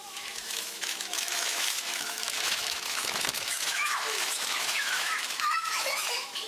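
Wrapping paper crinkling and rustling loudly as it is crumpled and tugged about, with a few short high-pitched vocal cries near the middle and end.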